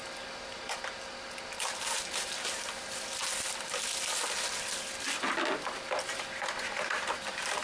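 Wrapping on a box of trading card packs crinkling and tearing as it is opened by hand, in irregular bursts starting about one and a half seconds in, after a single click.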